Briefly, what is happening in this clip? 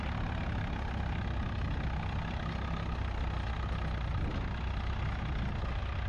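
Swaraj 855 tractor's three-cylinder diesel engine running steadily at high revs under heavy field load, with the tyres slipping.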